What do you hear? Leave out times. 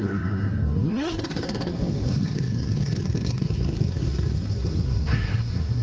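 A long procession of motorcycles and scooters riding past one after another, their engine notes rising and falling as each goes by. Horns are tooted several times, in short honks.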